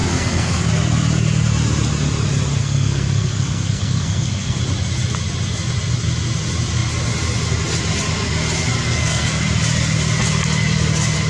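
Steady low hum of an engine running, holding a constant pitch, with faint clicks and a thin high tone in the latter half.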